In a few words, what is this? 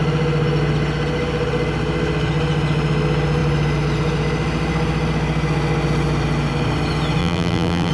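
boat engine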